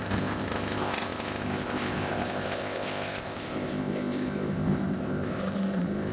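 Engines of several racing go-karts running on the circuit, their pitch rising and falling as the drivers work the throttle through the corners.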